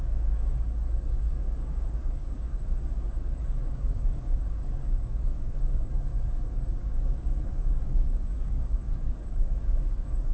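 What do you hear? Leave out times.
Steady low rumble of a car being driven, the engine and road noise heard from inside the cabin.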